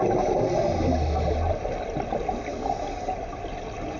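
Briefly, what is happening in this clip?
Scuba diver breathing through a regulator underwater.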